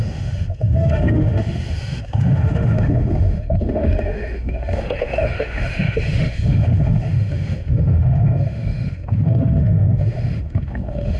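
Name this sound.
hull scrubbing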